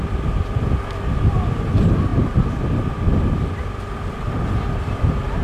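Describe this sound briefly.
Wind buffeting a handheld camcorder's microphone, an uneven low rumble that rises and falls in gusts, over a faint steady high whine.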